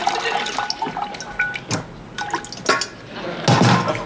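Water dripping into a kitchen sink after the tap is turned off, with short plinks and light clicks as wet food and a pot are handled. A single louder knock comes near the end.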